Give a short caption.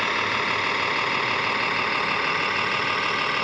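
RC model Komatsu HD405 dump truck's engine sound, running steadily.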